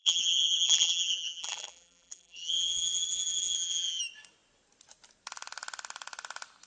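Laysan albatross pair calling in courtship: two long whistled calls, the second held about a second and a half before sagging away, then a fast rattling bill-clatter lasting about a second, and a few sharp bill snaps near the end.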